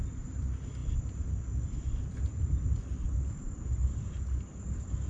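Steady high-pitched insect chirring, typical of crickets, held without a break over a low, uneven rumble.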